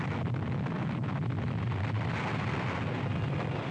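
Steady, deep rumble of a hydrogen bomb blast, a continuous noise with no breaks, laid over the footage of the fireball.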